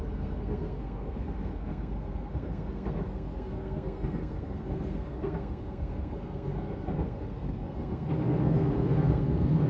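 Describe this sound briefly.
Running sound of a JR E233-6000 series electric commuter train heard from inside the passenger car: a steady rumble of wheels on rail with a faint steady whine.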